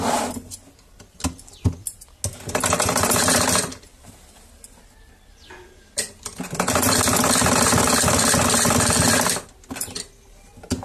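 Black 'Modern' straight-stitch sewing machine running in two bursts, one of about a second and a later one of about three seconds, with a fast, even clatter of the needle mechanism as it stitches a shoulder seam. A few separate clicks come from handling the machine and fabric between the runs.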